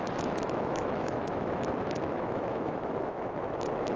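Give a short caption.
Loud, steady rush of airflow over the microphone of a camera mounted on a hang glider in flight, with rapid flickering buffeting.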